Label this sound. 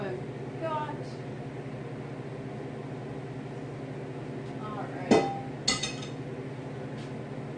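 kitchenware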